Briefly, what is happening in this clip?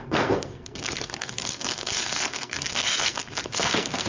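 Shiny plastic trading-card pack wrapper crinkling and tearing as it is opened by hand.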